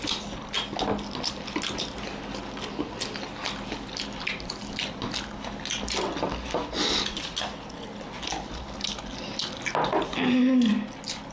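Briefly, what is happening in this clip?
Close-up eating sounds of several people eating rice and pickles with their hands: chewing and lip smacks as many small irregular clicks, with fingers working food on plates.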